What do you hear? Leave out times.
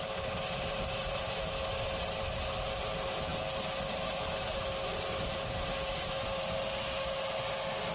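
Grain auger running, shelled corn pouring from its spout into a semi's hopper trailer with a steady hum and hiss.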